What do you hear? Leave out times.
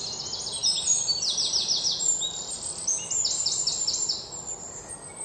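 Birds chirping and singing quick high trills, over and over in bouts that come and go, above a faint steady outdoor hiss.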